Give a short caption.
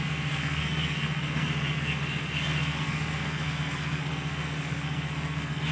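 Rain falling over a steady low engine hum, with a bird calling several times in quick chirps and short trills.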